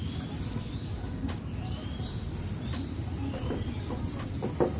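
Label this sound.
bird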